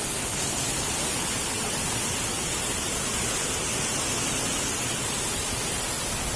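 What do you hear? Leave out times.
Fast river water rushing over rocks in rapids: a loud, steady, unbroken rush of water.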